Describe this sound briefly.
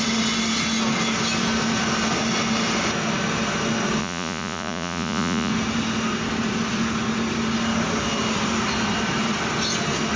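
Circa-1950 Barth Sirocco 200 convection ball roaster running: its hot-air blower and drum drive make a steady rushing noise over a low, constant hum.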